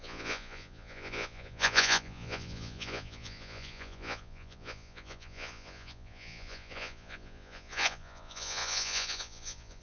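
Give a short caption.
Close-up biting and chewing of crunchy fried onion rings dipped in ranch: irregular crackly crunches, with a few louder ones spread through.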